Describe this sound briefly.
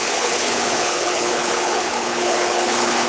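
Steady roar of a warship's gas-turbine engineering space underway, LM2500 gas turbines and ventilation running, with a steady two-tone hum.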